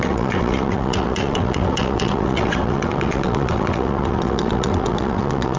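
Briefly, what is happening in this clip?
Small plastic toy pieces clicking and tapping against each other as they are handled and set down.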